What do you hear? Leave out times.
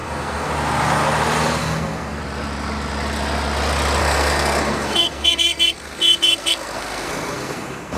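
Mercedes-Benz MB trac tractors and Unimog trucks driving past one after another, their diesel engines growing louder as each approaches and fading as it pulls away.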